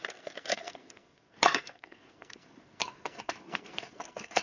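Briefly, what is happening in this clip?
Aluminium camping cookware clinking and rattling as a stove, windscreen and pot are put together.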